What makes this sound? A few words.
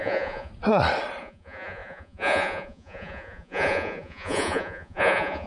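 breathing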